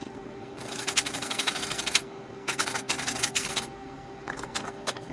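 A cleaning tool scrubbing over the plastic body of a Nikon DSLR: two bursts of rapid, scratchy crackle, each a little over a second long, followed by a few faint clicks near the end.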